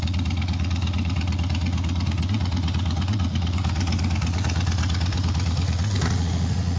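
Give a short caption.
Motorcycle engine idling steadily, with an even low pulse throughout.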